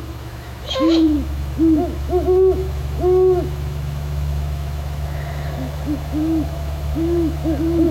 Soundscapes > Nature
Owls strong multiple 08/04/2023
Sound of owls next door
great-horn-owls, owls, birds, night